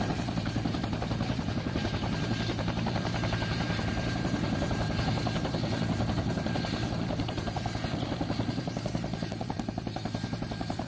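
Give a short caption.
Bell Huey-type military helicopter running on the ground with its main rotor turning: a loud, steady rotor beat over a thin, steady high turbine whine.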